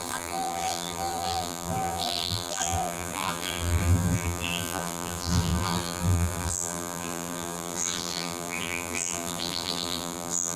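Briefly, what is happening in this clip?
Wild birds calling in woodland.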